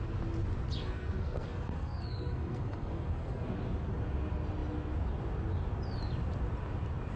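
Early-morning street ambience: a steady low rumble of distant traffic, with birds giving short, high, downward-sliding calls several times. Two sharp clicks stand out about two seconds in.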